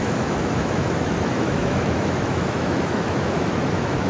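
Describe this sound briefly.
Steady rush of water pouring over a low dam and running through rocky rapids in a creek.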